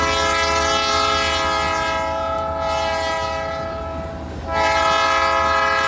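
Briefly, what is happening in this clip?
Diesel freight locomotive's air horn sounding a chord in a series of blasts, mostly long with a shorter one early on, as a loaded grain train sounds for a road grade crossing. A steady low diesel rumble and the rolling of the freight cars run beneath it.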